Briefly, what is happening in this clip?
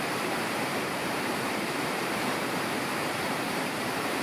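Hara Fudo Falls, a tall waterfall, plunging into its pool in a steady, unbroken rush of falling water.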